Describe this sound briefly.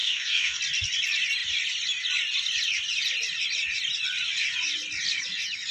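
Dense, unbroken chorus of many small birds chirping and twittering together.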